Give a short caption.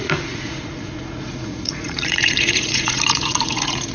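Frothy green drink poured from a glass jug into a mug: faint liquid pouring and dripping.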